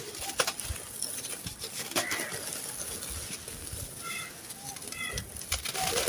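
A dry, gritty sand-cement lump crunching and crumbling in bare hands, with scattered sharp crackles and a hiss of falling grains. Two short, high chirps sound in the second half.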